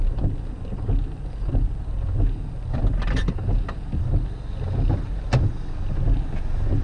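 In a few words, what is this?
vehicle engine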